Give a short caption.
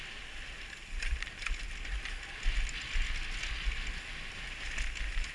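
Mountain bike ridden fast downhill on a dirt forest trail, heard from a camera worn by the rider: tyres rolling over dirt and roots and the bike rattling, over a low rumble of wind on the microphone.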